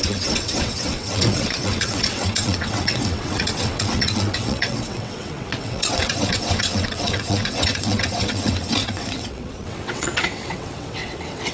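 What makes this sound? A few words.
hand drill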